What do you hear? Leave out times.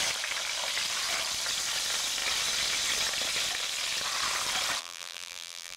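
Cá he fish frying in hot oil, a steady, dense sizzle.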